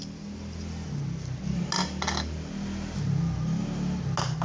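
A spoon knocking and scraping against a ceramic bowl: a pair of sharp clicks about two seconds in and another pair near the end, over a steady low hum.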